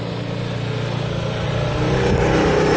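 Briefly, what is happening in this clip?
Ford Endeavour (Everest) SUV's diesel engine revving hard, its note rising and falling, as it slides sideways over soft sand with the wheels spinning.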